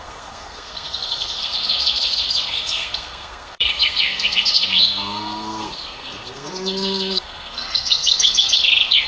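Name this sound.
cow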